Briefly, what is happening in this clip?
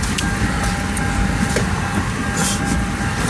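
Off-road vehicle's engine running under load as it drives through mud holes with the traction control off, heard from inside the cab. There is a heavy low rumble, with frequent knocks and clunks from the body and suspension jolting over the rough, muddy track.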